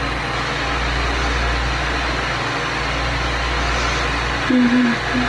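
Steady low rumble with a hiss over it, a constant background noise; a brief hummed voice sound about four and a half seconds in.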